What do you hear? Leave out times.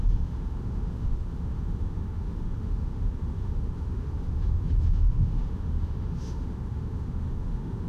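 Car cabin road noise while driving: a steady low rumble of tyres and engine heard from inside the car, with a few brief louder bumps.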